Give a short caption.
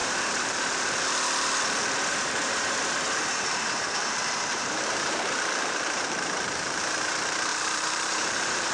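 Go-kart engine running hard, heard from a camera mounted on the kart, its pitch climbing several times as the kart accelerates out of corners.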